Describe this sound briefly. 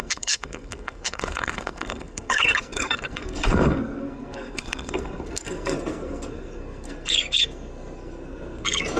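Budgerigars chirping in short high bursts, mixed with sharp clicks and rattles of birds moving on the wire cage.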